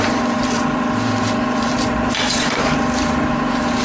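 Plastic spatula mashing cooked rice and horsegram in a pressure-cooker pot: soft squishing with a few short scrapes against the pot, the sharpest about two and a half seconds in, over a steady background hum.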